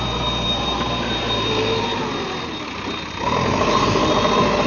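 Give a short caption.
JCB 3DX backhoe loader's diesel engine running as the machine digs and loads soil.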